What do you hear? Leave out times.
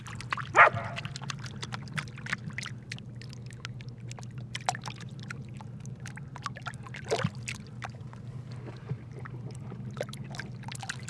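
A dog at play in a game of fetch: scattered scuffling and clicking noises.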